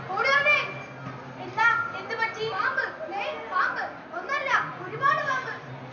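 Children's high-pitched voices shouting and calling out in quick calls that rise and fall in pitch.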